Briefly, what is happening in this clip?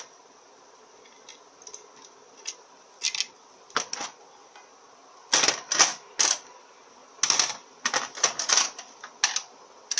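Irregular light metallic clicks and clatters as the aluminium valve body of an FN4AEL automatic transmission and its small parts are handled and set down on a metal bench tray.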